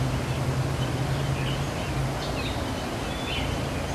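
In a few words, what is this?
bird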